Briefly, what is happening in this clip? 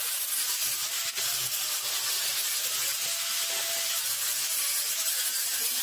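Angle grinder with an abrasive disc grinding the cut edges of steel plate, a steady grinding hiss with the motor's hum rising and falling under it.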